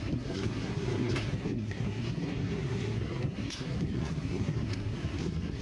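Steady drone of construction-site machinery with a constant hum, mixed with wind buffeting the microphone.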